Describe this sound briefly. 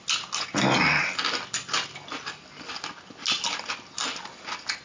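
Pickles being bitten and chewed, a steady scatter of small crunching clicks.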